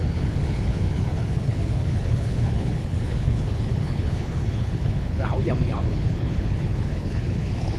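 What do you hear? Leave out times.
Steady low outdoor rumble of wind buffeting the microphone, mixed with distant city traffic, holding an even level throughout.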